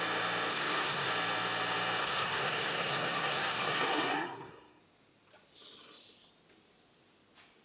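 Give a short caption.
Manual milling machine rough-milling aluminium with a 10 mm three-flute carbide end mill at about 3000 rpm: a loud, steady cutting whine with many tones.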